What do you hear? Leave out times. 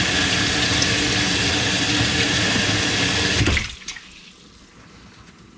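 Kitchen faucet running into a stainless steel sink as raw grouse meat is rinsed under the stream.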